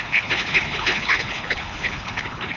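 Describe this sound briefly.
Mallard ducks quacking.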